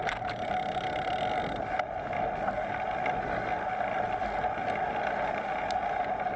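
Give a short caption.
Steady rush of wind and tyre noise on a camera riding along on a moving bicycle, with occasional short clicks and knocks from bumps in the road.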